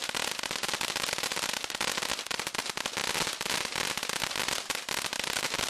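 A 200 g ground fountain firework (FB304 Bubbly Purple Gold) spraying sparks with a hiss and a dense, continuous crackle of popping stars. It stops suddenly near the end.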